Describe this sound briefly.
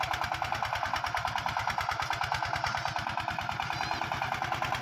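Power-tiller trolley's single-cylinder diesel engine running under way, a loud, rapid, even knocking beat.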